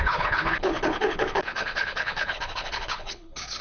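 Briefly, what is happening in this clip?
Fast rasping as the curved edge of a small yosegi wood-marquetry pendant is filed against a round tool.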